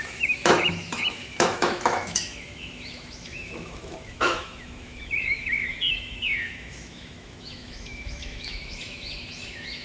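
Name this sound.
frying pan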